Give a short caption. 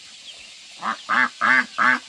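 Poultry calling.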